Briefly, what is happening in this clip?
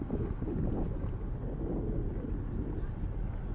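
Wind rushing and gusting unevenly over the microphone of a camera mounted on the roof of a moving vehicle, over the low rumble of the drive.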